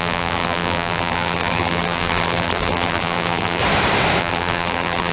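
Steady rushing of a waterfall and river down the slope, with vegetation rustling.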